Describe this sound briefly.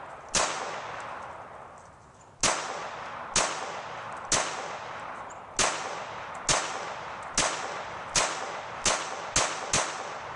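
Walther PPQ M2 .22 LR pistol firing a full 12-round magazine of mixed bulk ammunition: twelve sharp single shots, each with a short echo.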